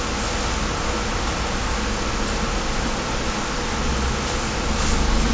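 Steady background hiss with a low hum underneath: the recording's own noise, with no distinct event.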